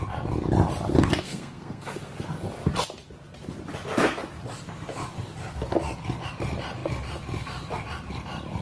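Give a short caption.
English bulldog chewing a rubber football chew toy: a run of irregular clicks and crunches from its teeth working the rubber, with the dog's own grunting noises mixed in and a few louder bursts early on.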